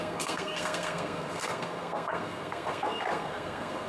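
Coordinate measuring machine's touch probe checking a pistol slide: a string of light, irregular clicks for nearly four seconds that then thin out, over a faint steady hum.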